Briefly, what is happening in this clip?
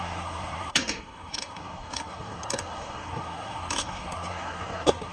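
Irregular clicks and light knocks of a socket tool and trim fasteners being worked on a car's front fender and wheel-arch liner.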